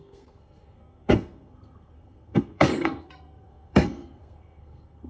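Kitchenware knocking: four sharp knocks, each with a short ring after it, the middle two close together.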